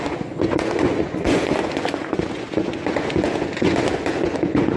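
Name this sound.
fireworks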